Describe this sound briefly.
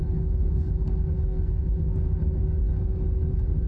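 Jet airliner heard from a window seat inside the cabin while it taxis.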